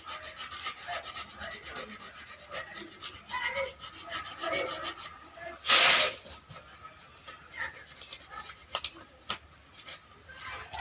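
Coloured pencil rubbing faintly on paper in short colouring strokes, with one brief louder rustle about six seconds in.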